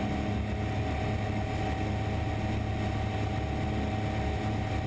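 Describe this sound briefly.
Aeroprakt ultralight aircraft's engine and propeller running steadily at cruise power, a loud even drone heard from inside the cockpit.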